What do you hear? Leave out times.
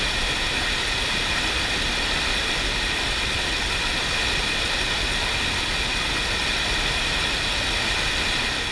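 Fast mountain stream rushing over rocks: a steady, even wash of water noise.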